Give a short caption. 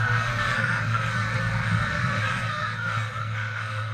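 A large flock of birds cawing in a dense, continuous chorus over a low steady hum.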